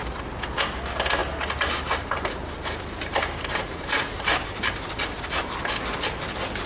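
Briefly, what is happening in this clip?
Gloved hands working on a car's front lower control arm and its fasteners: scattered light metallic clicks and taps with some rubbing.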